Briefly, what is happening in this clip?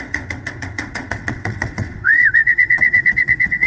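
A pigeon fancier's call to bring racing pigeons down to the loft: a fast, even run of sharp clicks.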